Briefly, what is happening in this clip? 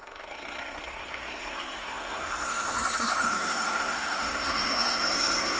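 Isuzu NHR55 diesel engine held at raised revs on a test run, with the freshly rebuilt turbocharger whistling through its open compressor inlet.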